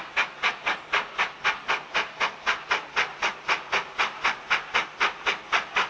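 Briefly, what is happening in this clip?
Steam locomotive working steadily toward the listener.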